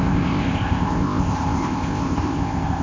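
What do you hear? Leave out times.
A motor vehicle's engine running steadily with road or traffic noise, its pitch drifting slightly up and down.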